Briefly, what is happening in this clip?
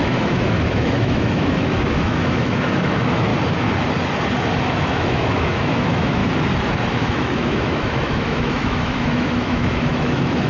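British Airways Airbus A380's four Rolls-Royce Trent 900 turbofans running at taxi power.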